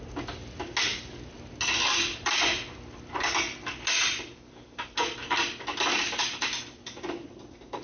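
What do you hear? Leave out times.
Clicks and knocks of metal parts as the chromed steel handle of a Hoover commercial upright vacuum is fitted onto its base.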